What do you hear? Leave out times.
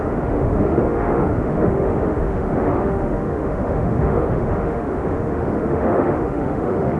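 Lava fountains at an erupting fissure vent, spattering and bubbling in a continuous rushing noise, with a few brief louder bursts.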